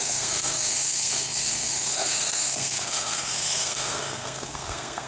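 Steady hiss of falling rain, growing fainter over the last second or so.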